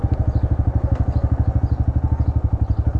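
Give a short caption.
Italika RC200's 200cc single-cylinder four-stroke engine running at low speed with an even pulsing exhaust beat.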